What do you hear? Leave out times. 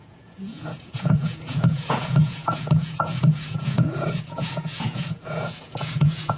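Stone roller rolled back and forth over a wet flat grinding stone (sil-batta), crushing ginger, garlic and dried chillies into a paste.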